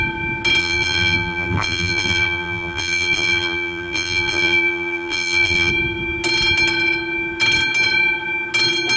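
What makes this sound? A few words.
crossing bell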